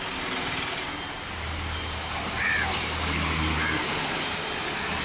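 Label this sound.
vehicle engine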